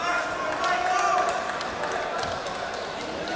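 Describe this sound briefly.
Voices calling and talking across a large, echoing sports hall, with a few short dull thuds among them.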